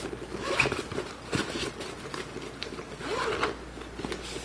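Zipper on a fabric drone shoulder bag being pulled along its top in about three short, faint strokes.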